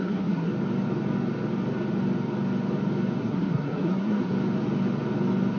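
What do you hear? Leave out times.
Steady mechanical hum of a small motor running, with a whirring hiss under it and no change in level.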